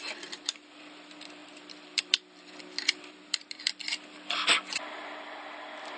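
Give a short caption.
Irregular light clicks and taps of an axe head.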